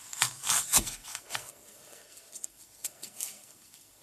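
Apple corer twisting through a peeled apple and pulling out the core: a cluster of short scrapes and clicks in the first second and a half, then a few faint clicks.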